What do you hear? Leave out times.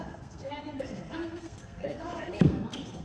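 A basketball bouncing on a hard outdoor court: a few separate thuds.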